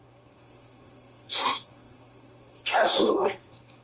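A man's voice in a small room: one short, sharp, breathy burst about one and a half seconds in, then a brief wordless voiced sound a little after the three-second mark.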